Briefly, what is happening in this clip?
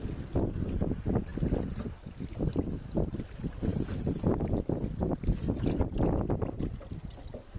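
Wind buffeting the microphone: a rumbling, gusty noise that swells and eases irregularly.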